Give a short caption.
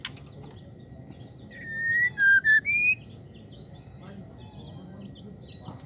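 White-rumped shama whistling.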